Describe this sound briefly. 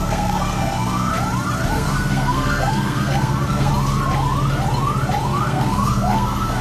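Police siren sounding continuously.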